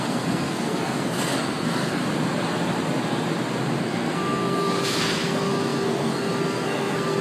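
São Paulo Metro train standing at a station platform with its doors open: a steady hum of the train and station, with two short hisses of released air. About four and a half seconds in, a steady door-warning buzzer sounds for about three seconds before the doors close.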